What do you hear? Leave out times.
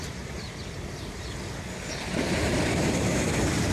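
Small waves breaking and washing up a sandy shore.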